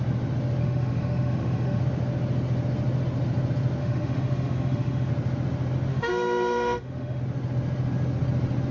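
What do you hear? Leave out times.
Steady drone of a loaded goods truck's engine heard from the cab while driving.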